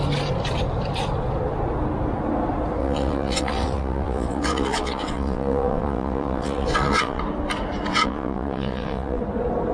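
Light metallic clinks and scrapes from a lead climber's trad rack of carabiners and protection, in short scattered bursts, with two sharper clinks in the second half.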